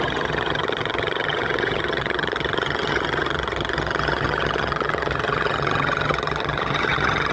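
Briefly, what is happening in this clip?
Honda Africa Twin motorcycle engine running steadily.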